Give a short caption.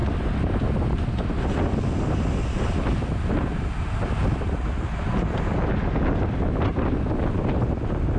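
Wind rushing over the microphone of a camera carried on a racing bicycle at speed, a steady loud buffeting, with scattered light clicks.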